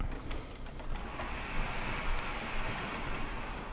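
Rustling, handling noise: a few small knocks, then a steady hiss that swells about a second in and holds.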